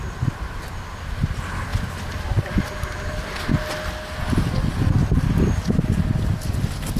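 Irregular low thumps and rumble on the camera's microphone, heaviest in the second half, typical of wind buffeting and handling noise.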